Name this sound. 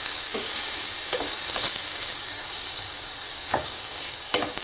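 chopping and frying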